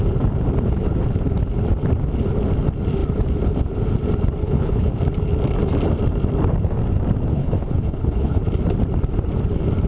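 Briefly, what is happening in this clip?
Steady wind rush on the camera microphone while cycling along a paved road, with low rumble from the bicycle tyres on the asphalt.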